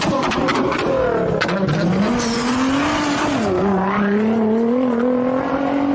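Car engine revving hard with sharp exhaust pops and crackles in the first two seconds. It then holds a high engine note that rises, dips and wavers, as in a burnout, and fades out near the end.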